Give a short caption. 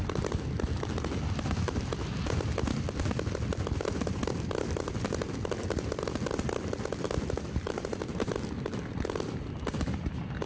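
Aerial fireworks display: a loud, rapid barrage of shell launches and bursts, the reports coming so fast they run together without a break.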